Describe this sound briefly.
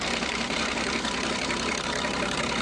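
Bulldozer engine running steadily as the machine pushes snow with its blade.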